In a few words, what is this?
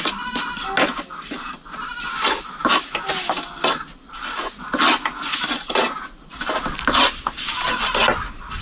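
goat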